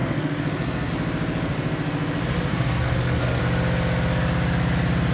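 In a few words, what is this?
car engine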